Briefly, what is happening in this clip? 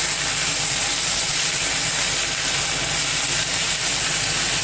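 Beef brisket sizzling in a little oil in a metal wok while a spatula stirs and scrapes it, with a few light clinks against the pan; the meat is being browned. The sizzle is a steady hiss.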